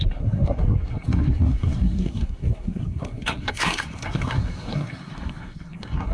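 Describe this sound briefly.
Water splashing and trickling in a plastic bucket holding live blue crabs, with a few sharp splashes.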